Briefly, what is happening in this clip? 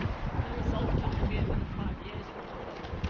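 Wind buffeting the microphone of a bike-mounted camera while riding, uneven low gusts over a steady hiss of tyres on the road.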